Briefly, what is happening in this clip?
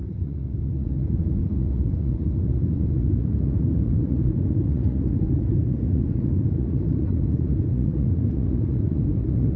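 Boeing 737-800 landing, heard from inside the cabin.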